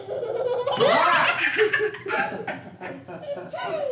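A toddler laughing hard: a loud, high-pitched burst of laughter about a second in, followed by short broken bursts of laughter.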